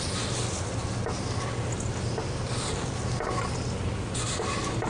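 Chopped broccoli florets being swept by hand off a wooden cutting board into a colander for steaming, with a few light taps and knocks over a steady low hum.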